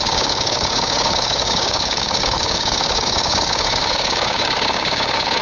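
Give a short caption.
An electric bench grinder's motor spinning a belt-driven single-cylinder engine over at about 1000 RPM, unfired, with its head off and a ringless piston.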